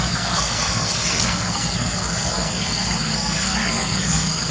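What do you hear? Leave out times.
Steady, high-pitched chorus of insects buzzing without a break, with a faint low hum beneath it.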